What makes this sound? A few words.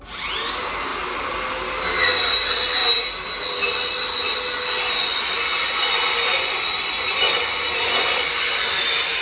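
circular saw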